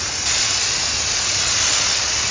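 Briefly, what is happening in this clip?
Spray paint hissing from an aerosol can in long bursts as a steel chair frame is coated red, with short pauses between passes.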